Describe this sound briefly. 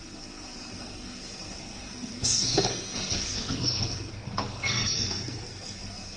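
Automatic cap assembly machine running with a steady mechanical hum, broken by sharp hissing blasts from its compressed-air and vacuum pneumatics.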